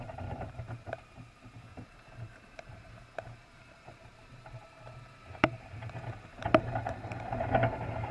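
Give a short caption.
Muffled underwater noise heard through a waterproof camera housing on a crab trap.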